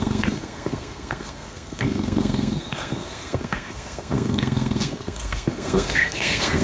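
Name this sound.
dog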